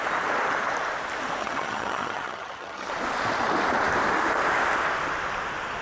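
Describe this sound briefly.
Small waves washing onto a sandy beach.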